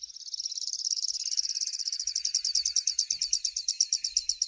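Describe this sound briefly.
Grassland yellow finch (Sicalis luteola) singing long, rapid, high trills of fast repeated notes in four bouts. The bouts are broken by short pauses in which a faint steady hiss carries on.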